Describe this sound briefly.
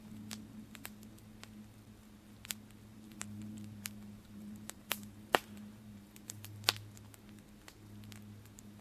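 Small wood campfire crackling.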